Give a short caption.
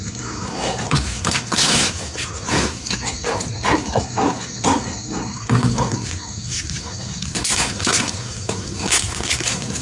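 Golden retriever scrambling and playing on a wet concrete terrace.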